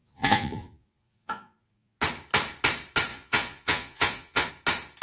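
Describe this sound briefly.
Plastic hammer-style kinetic bullet puller struck against a wooden block to knock the bullet out of a 300 Blackout cartridge: a single sharp knock.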